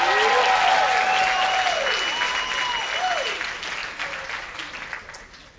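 Audience applauding and cheering, with a few drawn-out whoops that rise and fall; the applause dies away over the last couple of seconds.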